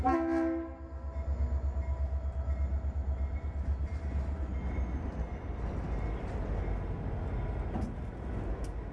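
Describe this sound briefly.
Norfolk Southern EMD SD40-2 locomotive leading a freight train past, sounding its air horn in several blasts.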